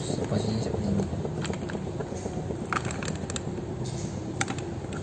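A few scattered light clicks and taps as a thin cutting disc is handled and seated onto the spindle flange of an angle grinder that is switched off, over steady low room noise.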